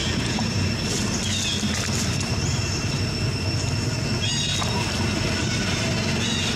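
Outdoor ambience: a steady low rumble and faint steady high tones, with a few short, high, falling chirps from an animal.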